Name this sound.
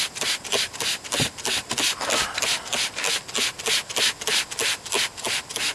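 spray bottle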